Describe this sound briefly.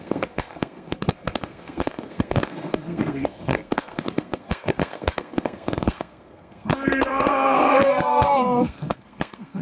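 Consumer fireworks going off: a dense, unbroken run of bangs and crackling reports, with louder clusters of cracks late on.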